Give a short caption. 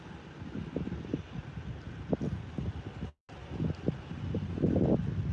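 Wind buffeting a phone's microphone in irregular low gusts, over faint distant street traffic.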